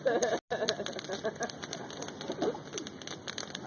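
Wooden pallets burning in a bonfire, crackling with frequent sharp pops. A low, wavering call or voice is heard in the first second or so.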